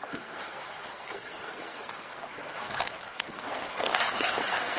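Choppy lake water slapping against a fishing boat in the wind, a steady wash with a sharp click about three seconds in and a few lighter ticks after it.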